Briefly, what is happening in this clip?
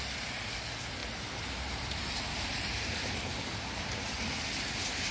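City street traffic on a rain-wet road.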